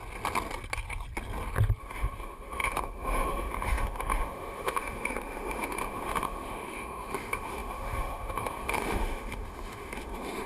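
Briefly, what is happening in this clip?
Skateboard wheels rolling over concrete, heard close up from a camera on the board: a steady rolling rumble that swells and eases.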